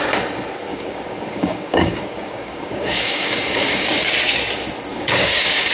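Lidded pot on the stove boiling hard, hissing and sizzling with steam. The hiss swells about two and a half seconds in and gets louder still near the end, with a light clink about one and a half seconds in.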